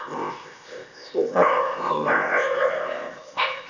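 Dogs barking and yipping, a string of short high calls that bend in pitch, with brief pauses between them.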